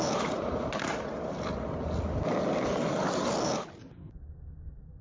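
Skateboard wheels rolling on asphalt, with a sharp clack from the board about a second in. Shortly before the last two seconds the rolling cuts out and only a faint, muffled low rumble is left.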